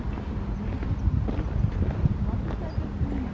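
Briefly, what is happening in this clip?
Outdoor city ambience recorded while walking: footsteps and distant voices.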